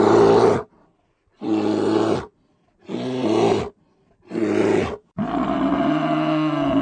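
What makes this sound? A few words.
buffalo, muntjac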